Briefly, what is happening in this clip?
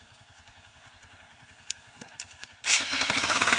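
Single-cylinder four-stroke engine of a 2003 Suzuki Eiger 400 ATV under way.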